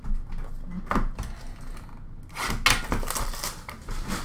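Cardboard hobby boxes of Upper Deck Clear Cut hockey cards being handled, one taken from a stack and moved, with a few light knocks and a rustling scrape about halfway through.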